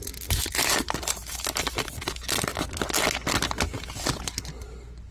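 Rapid crinkling and tearing rustles of a foil trading-card pack wrapper and cards being handled, dying away after about four seconds.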